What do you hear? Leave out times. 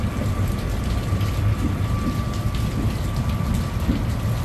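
DB Cargo Class 66 diesel locomotive accelerating away with a train of flat wagons.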